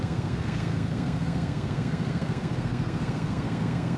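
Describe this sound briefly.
Yamaha Cygnus-X scooter's single-cylinder four-stroke engine idling steadily through an aftermarket Windjammers full-titanium exhaust, with an even, throbbing beat.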